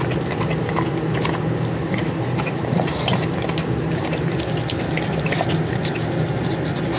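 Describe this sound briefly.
Dogs eating wet food of chicken, rice, beans and vegetables in beef broth off a tile floor: chewing and licking with many small sharp clicks and taps throughout, over a steady low hum.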